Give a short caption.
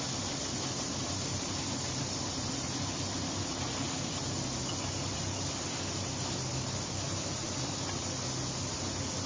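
Glass bottle washing machine running: a steady hiss of water spraying inside the washer over a low, even motor hum.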